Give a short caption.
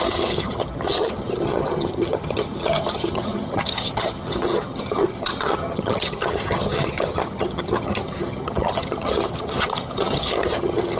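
Close-miked eating sounds: biting and tearing saucy braised meat off a large bone, with wet chewing and smacking and frequent sharp little crunches and clicks. A faint steady hum sits underneath.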